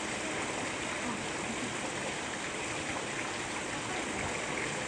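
Steady splashing of water falling down a rock face into a shallow pool, a small artificial waterfall in a zoo enclosure.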